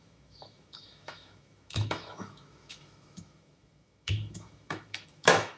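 Small objects, a thin stick and a cable, handled close to the microphone: about a dozen irregular sharp clicks and short snaps. The loudest is a longer rasp about five and a half seconds in.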